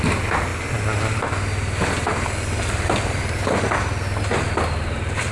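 A steady low engine-like drone, with scattered sharp knocks and taps.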